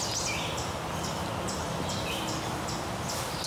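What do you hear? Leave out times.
Woodland ambience: birds calling over a steady background hiss.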